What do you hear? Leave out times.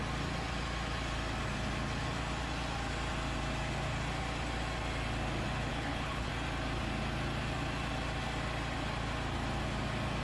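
A portable bandsaw sawmill running steadily while the band blade saws along a white oak log.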